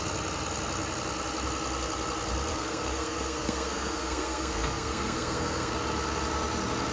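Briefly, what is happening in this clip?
Radio-controlled hydraulic wheel loader, a Bruder Liebherr L574 with a MAGOM HRC hydraulic conversion, running with a steady engine-idle sound.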